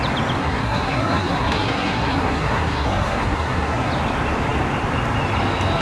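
Steady outdoor pond ambience: a constant low rumble with faint, short, high chirps scattered through it, and a quick even trill about half a second in.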